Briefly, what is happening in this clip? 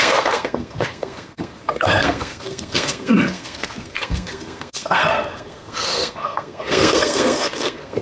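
A person eating and drinking noisily into the microphone: gulps, slurps and wet smacking mouth sounds in irregular bursts, with heavy breaths between them.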